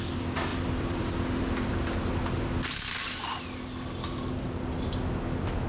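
Mechanic's tool work on a pickup's transmission: a short, loud whirring burst from a power tool about two and a half seconds in, over a steady mechanical hum.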